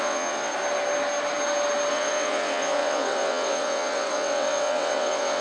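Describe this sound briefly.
Vacuum cleaner running steadily on carpet, a constant motor noise with a steady whine in it.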